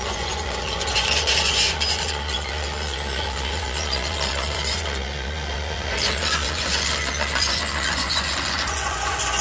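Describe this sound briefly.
Mini crawler bulldozer at work: its engine running steadily with a loud squeal from the crawler tracks.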